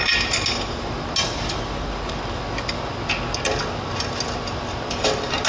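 Metal clinks and clicks as a steel mounting bracket and socket head cap screws are handled and fitted onto clamps. There are about half a dozen sharp, separate clicks, spread irregularly over a steady background hum.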